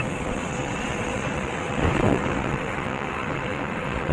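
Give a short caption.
Wind and road noise on a bicycle-mounted camera while riding, a steady rumble with a few louder gusts or jolts.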